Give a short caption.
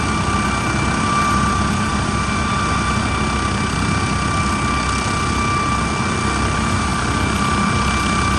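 MD900 Explorer helicopter's twin turboshaft engines and rotor running steadily, a constant turbine whine over a broad rushing noise.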